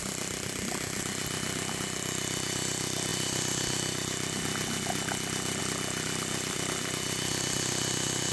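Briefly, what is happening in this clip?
Echo1 M134 airsoft mini-gun firing continuously on its electric motor: a steady, unbroken mechanical buzz with a thin high whine over it.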